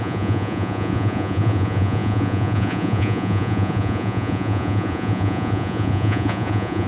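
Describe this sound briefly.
A steady low hum throughout.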